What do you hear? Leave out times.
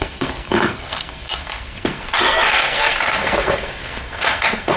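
Scattered small clicks.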